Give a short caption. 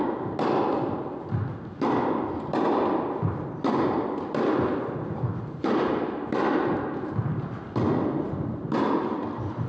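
Tennis balls being struck by rackets and bouncing on the court in a long, continuous rally.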